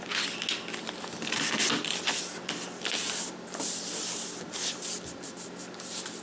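A sheet of printer paper being folded and its crease pressed flat by hand on a wooden table: soft rustling, a few light ticks about one and a half seconds in, and a stretch of rubbing near the middle.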